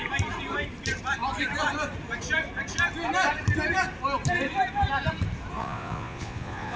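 Players' distant shouts and chatter across a 5-a-side pitch, with several sharp thuds of a football being kicked, the loudest about three seconds in.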